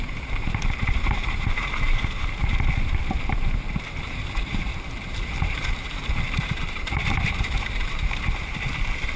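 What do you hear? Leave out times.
Mountain bike rolling fast down a dirt trail: a steady rumble of tyres on packed dirt and gravel with wind on the microphone, broken by frequent sharp clatters and knocks as the bike rattles over bumps.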